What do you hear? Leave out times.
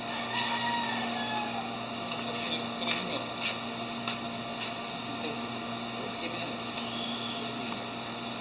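Rustling and crinkling of a plastic bag liner being pressed and handled over a styrofoam shipping box, against a steady equipment hum.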